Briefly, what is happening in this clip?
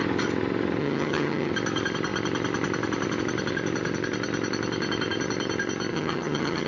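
Excavator's diesel engine running steadily as the machine works.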